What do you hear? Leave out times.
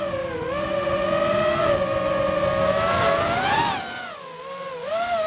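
Walkera F210 racing quadcopter's brushless motors whining, heard from its onboard camera.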